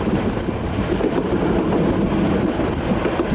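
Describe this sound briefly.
Passenger coaches of a steam-hauled excursion train running along the track, heard from aboard: a steady rumble and rattle with a stream of short wheel clicks.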